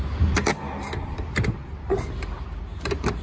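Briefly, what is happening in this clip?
Diesel truck engine idling with a steady low rumble, overlaid by irregular sharp clicks and knocks.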